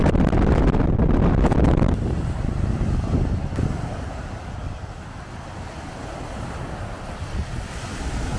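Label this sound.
lake waves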